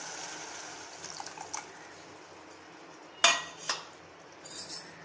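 Tamarind water poured from a stainless-steel bowl into a steel pot of hot fried onion masala, with a fading sizzle, then two sharp clinks of steel dishes about three and a half seconds in.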